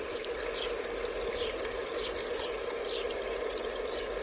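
Steady rush of running water, with faint short high chirps repeating above it.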